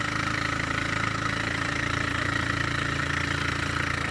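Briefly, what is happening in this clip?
Outrigger boat (bangka) engine running steadily under way, with water rushing along the hull.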